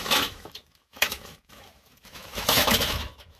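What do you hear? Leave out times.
Latches joining a QuietCool whole house fan's blower housing to its foil flex duct being undone by hand.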